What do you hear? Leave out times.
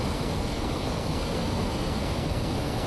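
Water discharging through an open dam spillway: a loud, steady rush of falling water.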